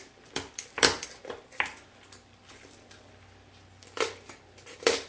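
Poultry cutters with specially hinged jaws snipping through a raw turkey's backbone: about five short crunching snips in the first two seconds, a pause, then two more near the end.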